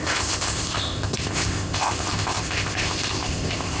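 Plastic bottom panel of an MSI GP73 Leopard 8RE laptop being pressed down by hand, its retaining clips snapping in with a run of small, irregular clicks and some rubbing of plastic.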